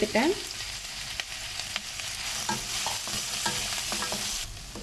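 Hot oil sizzling in a kadai as chopped onions fry, stirred with a wooden spatula that scrapes and knocks against the pan several times. The sizzle drops suddenly near the end.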